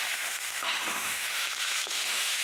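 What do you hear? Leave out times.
Food sizzling as it fries in hot oil in a pan, with scattered light clicks and scrapes.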